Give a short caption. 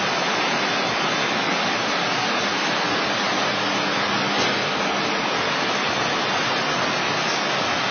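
Busellato Jet CNC nesting router machining a sheet panel: the spindle cutting and the machine's extraction make a loud, steady noise with no breaks.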